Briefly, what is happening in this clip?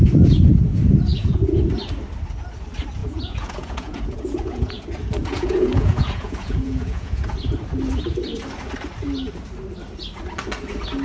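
Racing pigeons cooing over and over in low repeated calls.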